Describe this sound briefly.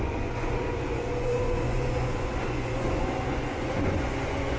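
Seibu 2000 series electric train heard from inside the car, its field-chopper-controlled DC traction motors and gearing whining in several tones that rise slowly in pitch as the train accelerates. Wheel and rail rumble grows steadily louder underneath.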